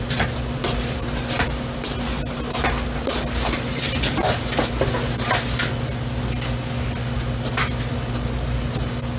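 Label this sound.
clicks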